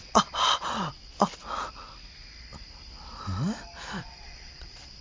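A young man's short breathy gasps and groans, several in quick succession and then two more a little past halfway.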